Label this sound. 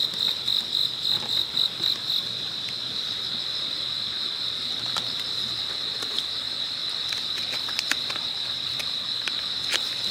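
insects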